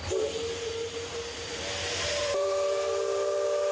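Riverboat steam whistle: one steady tone with a hiss of escaping steam, then a louder chord of several notes from about two seconds in, held to the end.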